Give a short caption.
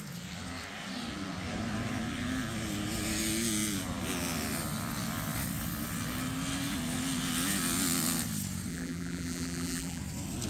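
Motocross bike engines revving and running on a dirt track, their pitch rising and falling over and over as the riders open and close the throttle.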